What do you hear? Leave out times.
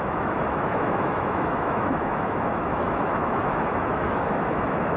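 Whitewater rapids rushing steadily around a kayak. The sound is dull.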